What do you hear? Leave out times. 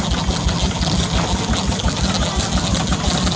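Small antique steam engine running steadily, with a fast, even beat and a continuous hiss over it.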